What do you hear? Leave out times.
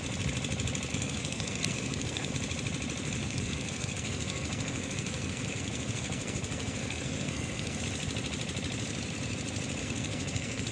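Usha stationary engine running steadily.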